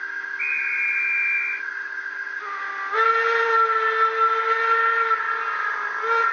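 Sound decoder of a Roco H0 model BR 85 steam locomotive playing a whistle over a steady hiss: a short high toot about half a second in, then a longer, lower whistle of several tones from about three seconds, and a brief toot near the end.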